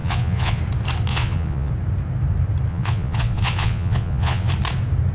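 Stickerless 3x3 speed cube turned quickly by hand: sharp plastic clicks as the layers snap round, in two quick flurries, the second starting about three seconds in. A steady low hum runs underneath.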